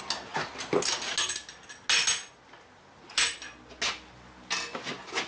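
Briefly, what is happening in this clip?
Metal tools and parts clinking and knocking against the cast-iron drill press table as the work is handled, a string of separate sharp clinks.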